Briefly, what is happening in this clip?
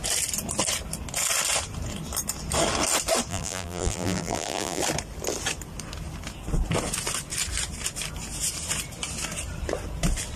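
Crisp paper banknotes being counted by hand: the notes rustle and flick in a long string of short, sharp crackles.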